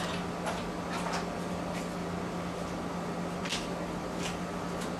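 Steady low hum of room background noise, with a few faint clicks and one sharper click a little past the middle.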